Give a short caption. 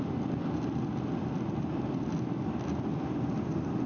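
Boeing 757-300's jet engines at takeoff thrust, heard from inside the cabin over the wing.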